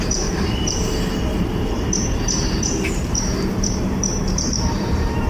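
Outdoor ambience: a short high-pitched chirp repeating about three times a second, fairly regularly, over a steady low rumble.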